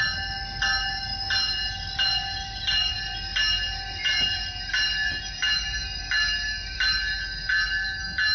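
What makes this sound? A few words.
train bell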